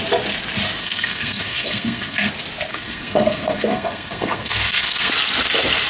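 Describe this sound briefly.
Chicken curry frying in a steel kadai, with a metal ladle clinking and scraping against the pan as it is stirred.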